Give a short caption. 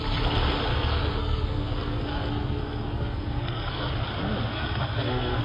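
Wind rumbling on the microphone over open, choppy river water, with the steady low hum of a distant cargo barge's engine.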